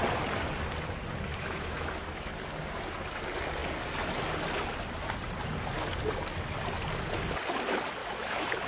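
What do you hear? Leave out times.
Sea waves washing and lapping against a seawall.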